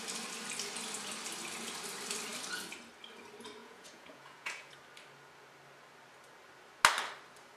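Water running from a bathroom tap and splashing as a face is wetted at the sink, for about three seconds before it fades. A sharp click near the end.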